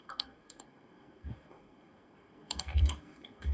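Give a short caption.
Computer mouse clicking as the chart's drawings are deleted.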